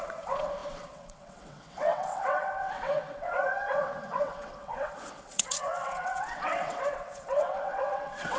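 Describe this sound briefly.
A pack of rabbit hounds baying on a rabbit's scent trail, many short yelping barks overlapping one another.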